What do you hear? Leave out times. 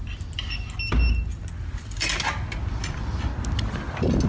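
Handling noise from a hand-held phone being carried: scattered clicks and rustles of clothing and fingers on the phone.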